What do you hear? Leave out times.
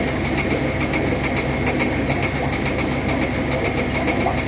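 Aquarium pump running: a steady mechanical hum with a fast, even rattle.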